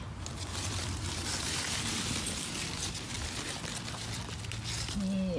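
Soft rustling and crinkling of strawberry plant leaves being brushed and handled close to the microphone while strawberries are picked, with scattered small clicks. The rustle builds about half a second in and stops just before the end, where a brief hum of a voice is heard.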